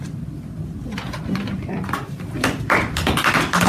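A small group clapping. Scattered claps build to loud, dense clapping about two and a half seconds in.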